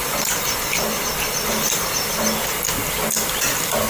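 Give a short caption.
A person eating rice and fish curry by hand: irregular wet chewing clicks and lip smacks, with fingers mixing rice on a metal plate.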